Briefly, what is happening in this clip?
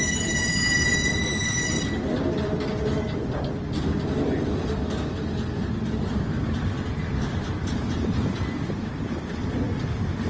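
Freight train of autorack cars rolling past with a steady rumble of steel wheels on rail.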